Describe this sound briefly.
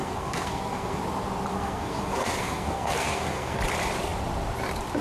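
Small fishing boat sitting on the water: water sloshing and lapping at the hull under a steady low hum, with a few short knocks and rustles of gear being handled in the boat.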